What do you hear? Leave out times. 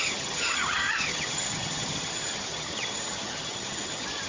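Birds calling in woodland.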